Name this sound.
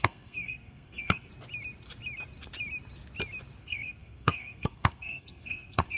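basketball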